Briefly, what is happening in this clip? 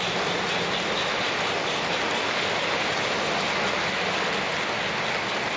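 Lionel O-gauge steam locomotive and passenger cars running past close by on three-rail tubular track.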